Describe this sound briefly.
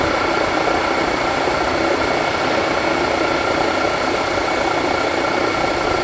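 A vehicle engine idling steadily, an even hum that does not change.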